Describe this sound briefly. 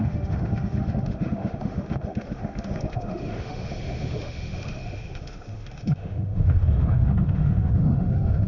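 Scuba regulator breathing underwater: a short hiss of inhaling through the regulator.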